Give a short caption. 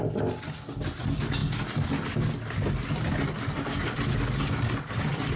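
Wire balloon whisk beating sugar into a liquid mixture in a large stainless-steel bowl.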